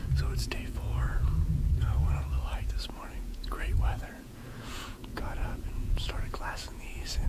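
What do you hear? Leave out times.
Wind buffeting the microphone in uneven low gusts, under a man speaking quietly, close to a whisper.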